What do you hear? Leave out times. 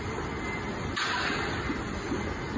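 Road traffic at an intersection: a steady low rumble of passing vehicles, broken by five short hissing sounds.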